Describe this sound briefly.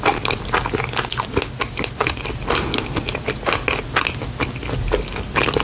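Close-miked ASMR chewing of a cream-filled glazed donut: many small sharp wet mouth clicks.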